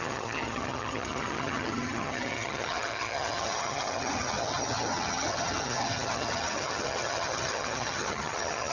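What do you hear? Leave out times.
Motorcycle engines running behind racing bullock carts, over a steady wash of wind and road noise.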